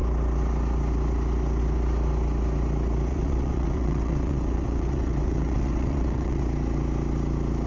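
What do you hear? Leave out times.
Portable bandsaw sawmill's engine running steadily under load as the band blade saws along a black cherry log.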